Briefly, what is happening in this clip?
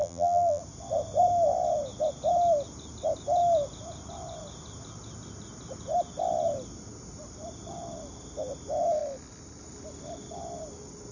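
Spotted doves cooing over and over, in quick runs of short, low coos.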